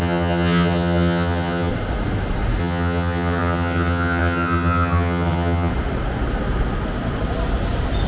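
Electric commuter train rumbling beside the platform, with a faint whine that rises and then falls about four seconds in.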